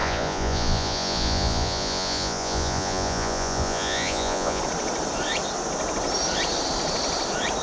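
Steady rushing of river water. From about the middle on, a series of short rising chirps repeats roughly every second over it.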